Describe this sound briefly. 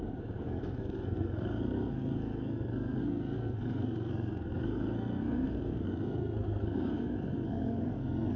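Off-road dirt bike engine running continuously while riding a wooded single-track trail, at a steady level throughout.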